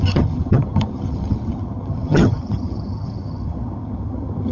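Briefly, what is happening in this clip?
Irregular clicks, knocks and rattles of hard plastic as a screwdriver pries the vent valve out of a used EVAP charcoal canister, the canister and tools knocking on a plastic bin lid.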